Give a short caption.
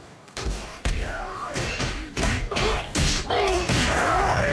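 Men shouting and grunting in a brawl, many voices yelling over one another and growing steadily louder.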